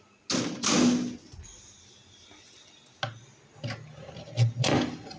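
Knocks and bangs of a wooden box's hatch and metal latch being handled. There is a loud clatter about half a second in, a couple of lighter clicks, and another loud knock near the end.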